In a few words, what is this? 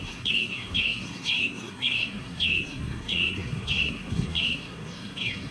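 bird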